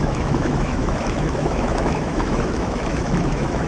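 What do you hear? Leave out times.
Shallow stream rushing over rocks, a steady even noise of running water, with splashing from a small RC crawler's wheels driving through it.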